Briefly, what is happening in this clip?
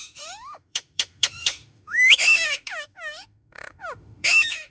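Male Indian ringneck parakeet chattering in repeated bursts of quick, high calls, with short pauses between bursts.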